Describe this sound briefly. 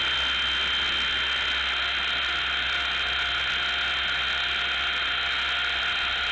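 Electric motor and rotor of a Multiplex Funcopter RC helicopter, heard from its onboard camera: a steady high whine over a constant rushing noise.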